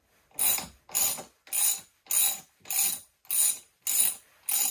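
Ratchet wrench with a 10 mm socket swung back and forth to back out a loosened bolt, a short run of pawl clicks on each stroke. There are about eight even strokes, a little under two a second, starting about half a second in.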